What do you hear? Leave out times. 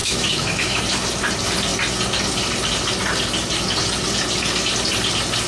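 Coconut-battered shrimp deep-frying in a pot of hot canola oil: a steady sizzle with scattered small pops and crackles.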